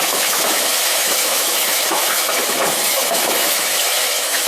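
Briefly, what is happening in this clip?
Steady hiss of a steaming pot boiling on a cooking fire.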